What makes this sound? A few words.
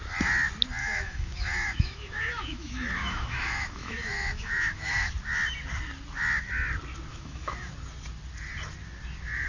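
crow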